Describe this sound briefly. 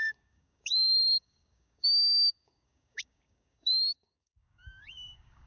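A sheepdog handler's whistle commands to a working dog.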